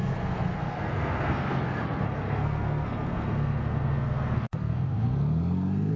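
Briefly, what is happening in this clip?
BMW G80 M3's S58 twin-turbo straight-six, fitted with SSR race downpipes, rumbling at low revs.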